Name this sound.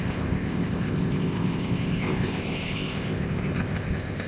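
combine harvester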